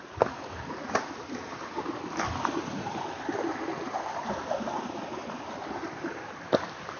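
Running water of a small stream, a steady rushing hiss, with four sharp clicks spread across it.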